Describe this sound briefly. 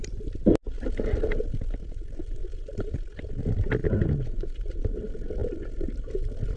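Low, muffled water sloshing and gurgling.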